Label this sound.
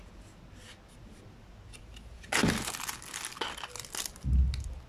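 candy wrapper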